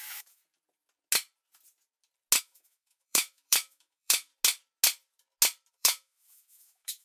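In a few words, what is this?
nail gun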